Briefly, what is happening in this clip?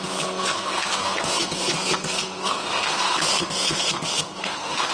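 Romaco Noack DPN 921 blister packaging machine running: a steady, dense mechanical clatter of rapid clicks over a hiss.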